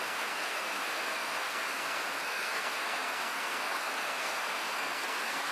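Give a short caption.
Rain falling steadily: a loud, even hiss that does not let up.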